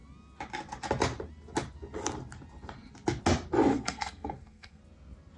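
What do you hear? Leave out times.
Irregular plastic clicks and light knocks from a small quartz wall clock being handled and turned in the hands.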